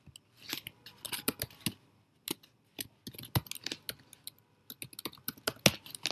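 Typing on a computer keyboard: irregular runs of quick keystroke clicks with short pauses between them.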